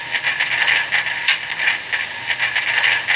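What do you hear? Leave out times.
HOm-scale model train rolling slowly and coming to a stop, with an irregular clicking, rattling noise from the running gear and small decoder speaker that fades away.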